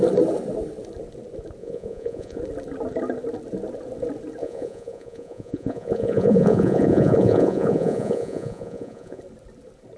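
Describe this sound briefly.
Scuba regulator exhalation heard underwater.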